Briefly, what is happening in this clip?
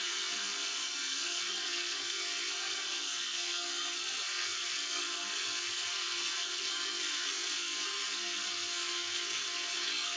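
Steady mechanical whirring with a constant hum and hiss, like a motor-driven machine running without a break.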